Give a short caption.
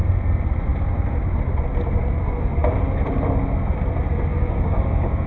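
John Deere 318 garden tractor's two-cylinder Onan engine running steadily as the tractor pulls forward, with a few short clinks of a shovel working gravel.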